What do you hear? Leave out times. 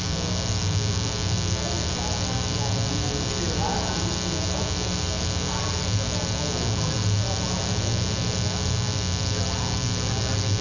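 Steady electrical mains hum, a low buzz with many evenly spaced overtones, dominating the sound, with faint indistinct voices under it.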